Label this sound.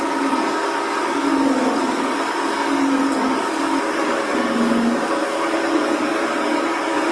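lathe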